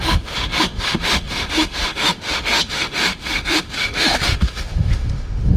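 Hand saw cutting through a wooden log in quick, even back-and-forth strokes, about four a second, stopping shortly before the end.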